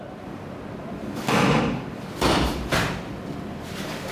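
Sharp snaps and thuds of a karate kata (Kanku Sho) being performed: the gi snapping and feet striking the foam mat with fast techniques. Three loud strokes come about one and a half seconds in, within about a second and a half of each other, each with a short room echo, and a fainter one near the end.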